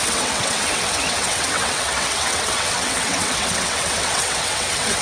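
Steady rush of rainwater running in a sheet over a concrete slope.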